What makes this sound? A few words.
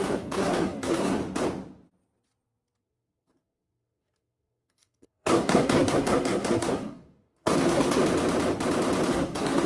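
rifle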